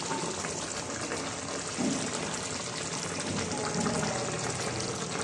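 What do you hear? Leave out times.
Chicken curry simmering in a steel kadai, a faint steady sizzle.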